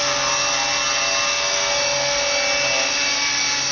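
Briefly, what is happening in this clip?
Align T-Rex 250 electric RC helicopter spooling up.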